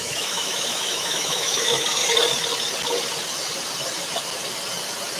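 Scroll saw running, its reciprocating blade cutting through a tulipwood panel: a steady mechanical noise.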